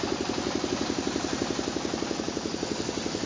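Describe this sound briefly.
Stationary engine of a band sawmill running steadily with a fast, even chug.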